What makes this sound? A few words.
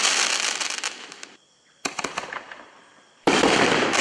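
firework shell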